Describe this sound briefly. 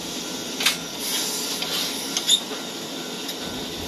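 Hankai Tramway tram: short bursts of compressed-air hiss and scattered clicks.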